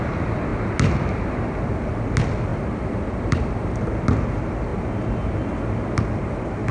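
Basketball hitting an outdoor hard court: about six separate knocks, the loudest about a second in, then fainter ones, over steady background noise.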